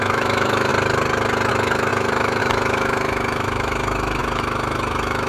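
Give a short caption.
Engine of a motorized outrigger boat (bangka) running steadily under way, with wind and water rushing past the hull.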